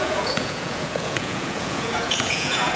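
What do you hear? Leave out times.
Basketball game in a large echoing gym: the ball bouncing on the hardwood floor amid players' shouts and calls.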